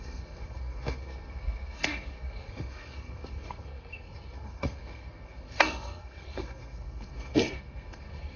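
A person doing chest-to-floor burpees on an exercise mat: sharp hand claps and slaps of hands and body on the mat, coming in pairs about a second apart, three times.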